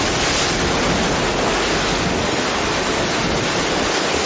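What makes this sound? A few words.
water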